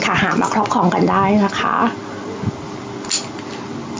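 A woman talking for about two seconds, then a quiet stretch with a single short click a little past three seconds in.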